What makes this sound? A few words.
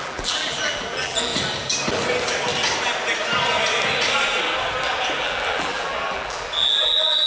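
whistle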